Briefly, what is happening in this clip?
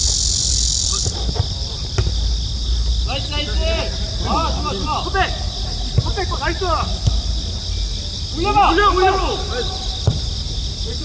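Cicadas buzzing steadily in the trees.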